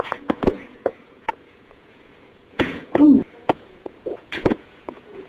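About a dozen sharp taps and knocks at irregular intervals, some of them loud, with a short bit of voice about two and a half seconds in.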